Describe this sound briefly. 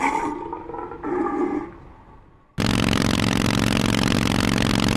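A roar-like sound in four pulses, fading out.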